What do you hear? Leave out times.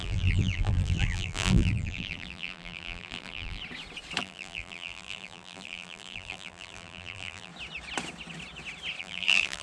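A flock of about forty three-week-old broiler chicks peeping steadily all through.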